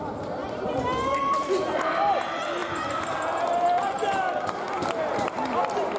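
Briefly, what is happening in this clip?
Several voices calling and talking in a large fencing hall, with scattered sharp clicks and short squeaks throughout.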